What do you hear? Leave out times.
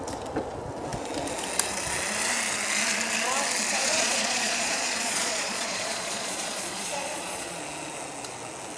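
Distant, indistinct voices with scattered light clicks.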